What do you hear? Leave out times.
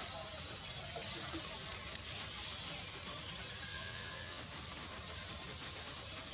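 Steady, high-pitched outdoor insect chorus.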